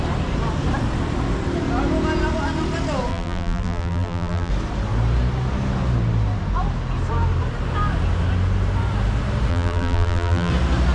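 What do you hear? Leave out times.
Busy city street ambience: motor traffic running along the road, with snatches of passers-by talking.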